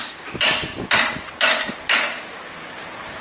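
Hammer blows on a Toyota 7A-series engine: five sharp strikes, about two a second, each with a short ringing tail.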